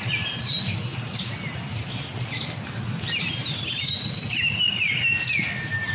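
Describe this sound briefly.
Songbirds calling outdoors.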